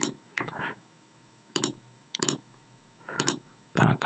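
A handful of faint computer mouse clicks at uneven intervals.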